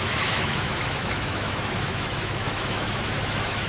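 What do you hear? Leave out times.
Muddy floodwater rushing in a steady, loud roar of noise with a deep rumble, no breaks or separate splashes.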